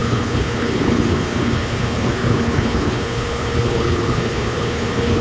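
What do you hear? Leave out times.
GMK RECO130 dry-type scrap-wire chopping machine with built-in density separator running steadily while scrap cable is fed in: a constant motor hum with several steady tones over an even grinding noise.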